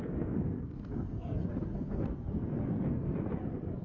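Wind buffeting the microphone: an uneven low rush and rumble that rises and falls.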